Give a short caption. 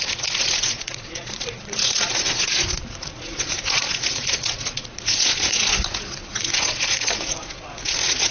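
Trading-card pack wrappers being torn open and crinkled by hand, in repeated bursts, with a few soft thumps as cards are handled on the table.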